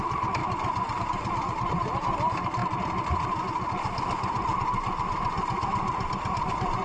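Small engine of a motorized outrigger boat running steadily underway, a fast, even engine beat with no change in speed.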